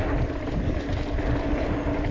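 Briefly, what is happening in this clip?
Mountain bike riding down a dirt trail: a continuous rumble of knobby tyres on dirt, the bike rattling over bumps, and wind on the microphone, with a steady hum under it.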